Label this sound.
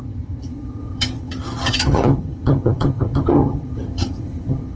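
laser engraver gantry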